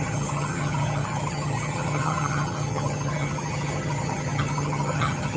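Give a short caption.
Diesel engine idling steadily, an even low hum with no revving.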